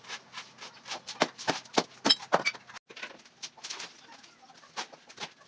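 Irregular sharp knocks of hand tools striking concrete and hollow blocks during demolition work, loudest in a quick run about one and a half seconds in, a few with a short metallic ring.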